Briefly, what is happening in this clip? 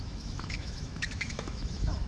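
Tennis rally on a hard court.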